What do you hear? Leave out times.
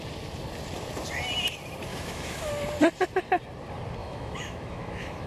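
Steady wind-like rushing on the microphone with brief voices.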